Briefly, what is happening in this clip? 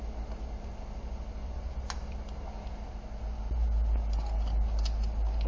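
Sharp plastic clicks and light taps from wiring harness connectors on the transmission being handled.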